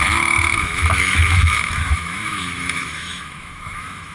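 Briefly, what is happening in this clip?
Muffled low rumbling and knocking picked up through a helmet camera's case, with indistinct voices.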